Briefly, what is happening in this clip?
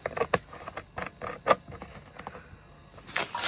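Liquid snow foam shampoo glugging as it is poured into the empty plastic bottle of a foam lance.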